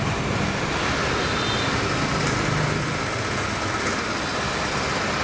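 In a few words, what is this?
robot vacuum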